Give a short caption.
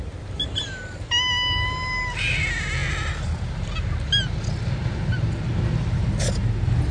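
Cats meowing again and again: a run of separate, high-pitched meows.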